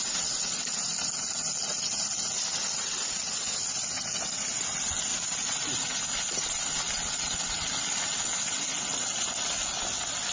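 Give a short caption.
Portable butane camping stove burning under a pot of diced vegetables, giving a steady high hiss.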